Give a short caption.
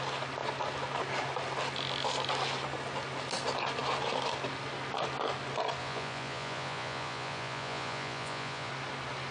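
Small clicks and scrapes of a plastic control horn and hands working against a painted foam-board aileron as the horn is fitted.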